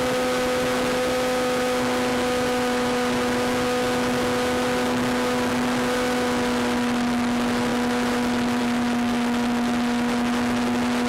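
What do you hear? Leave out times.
Electric motor and propeller of a Durafly Tidewater RC seaplane in flight, heard loud from its onboard camera: a steady buzzing drone that holds one pitch throughout, over a constant rush of air noise.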